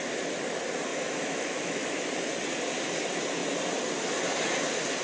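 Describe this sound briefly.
Steady rushing outdoor background noise by the water.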